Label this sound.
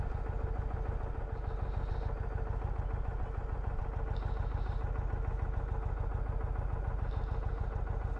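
motorcycle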